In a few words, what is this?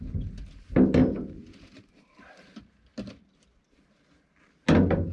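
jack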